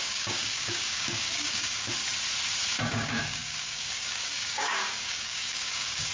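Stir-fry vegetables sizzling steadily in a stainless steel frying pan, with a few knocks and scrapes of a wooden spatula stirring them against the pan, the loudest around the middle.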